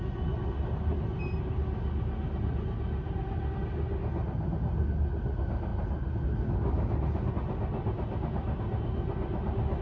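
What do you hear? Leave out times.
Kawasaki C151 metro train running at speed, heard from inside the carriage: a continuous rumble of wheels on rail with the steady hum of its traction motors.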